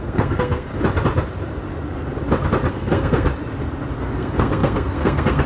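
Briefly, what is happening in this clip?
Metra bilevel commuter train passing close by at speed.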